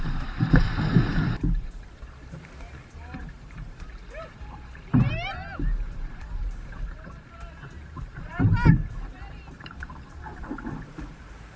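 Water sloshing around wading legs and an outrigger canoe hull, with wind rumble on the microphone, stopping suddenly about one and a half seconds in. Then quieter water against the moving canoe, broken by two short shouted calls about five and a half and eight and a half seconds in.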